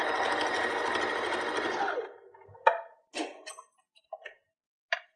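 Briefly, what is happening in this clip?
Electric sewing machine top-stitching through two layers of quilting cotton.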